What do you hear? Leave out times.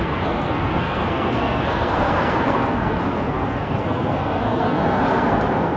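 Busy city road traffic.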